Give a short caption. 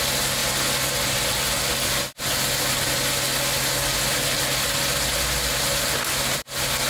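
Long eggplant slices and minced pork sizzling in a nonstick wok.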